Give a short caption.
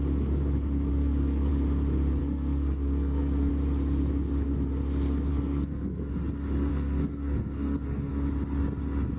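A sailboat's engine running steadily with the boat under way. It holds a constant, even pitch.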